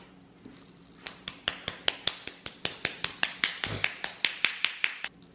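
A quick, even run of sharp clicks, about five a second for some four seconds, with a dull thump about three and a half seconds in.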